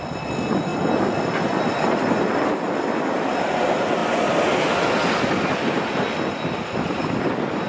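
A double-decker city bus driving past close by. The noise of its engine and tyres swells about half a second in, is loudest around the middle, and eases off near the end.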